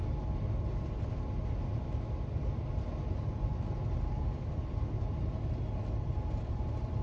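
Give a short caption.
Steady low rumble of road and engine noise inside a moving vehicle at driving speed, with a faint steady whine above it.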